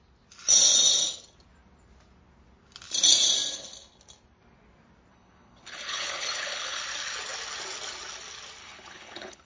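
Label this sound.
pouring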